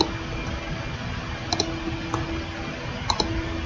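Computer mouse clicks: three quick press-and-release click pairs about a second and a half apart, with a fainter single click between the last two, over a faint steady hum.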